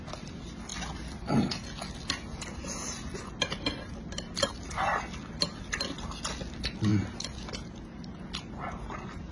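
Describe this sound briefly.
Close-miked mouth slurping and chewing spicy instant noodles: wet smacking and small clicks.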